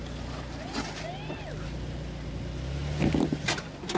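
Jeep Wrangler Rubicon engine running at low revs as the Jeep crawls over a rock step, the engine note rising a little near the end. A few sharp knocks and crunches near the end are the loudest sounds.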